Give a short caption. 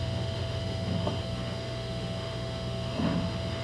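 Hot-air rework station blowing steadily while a replacement sensor is heated onto a drone's circuit board: a fan hum with a thin held whine.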